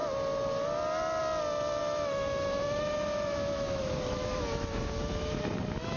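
Brushless motors and 5-inch propellers of an FPV racing quadcopter (EMAX RS2205 2600kv motors, GemFan 5x3x2 props) whining. The pitch shifts with throttle through a power loop: it rises about a second in, sags about four and a half seconds in, and climbs back near the end.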